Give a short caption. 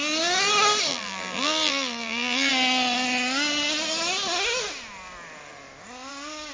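Traxxas T-Maxx RC monster truck's small nitro two-stroke engine revving up and down as it is driven, its pitch rising and falling again and again.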